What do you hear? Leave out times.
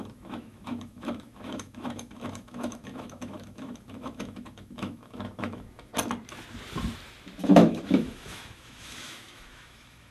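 Screws being turned into toggle-bolt anchors through a metal anchor plate on drywall, with a multi-tool screwdriver.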